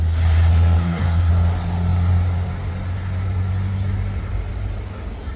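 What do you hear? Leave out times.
A motor vehicle's engine rumbling past.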